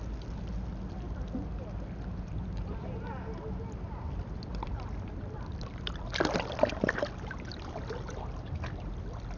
鼻頭角, Ruifang Dist., New Taipei City - Tide
Hot weather, Tide, Visitor
Sony PCM D50
New Taipei City, Taiwan, 12 July 2012